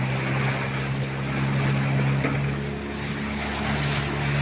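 Wooden fishing boat's inboard engine running steadily under way, a low even hum, with water and wind noise over it.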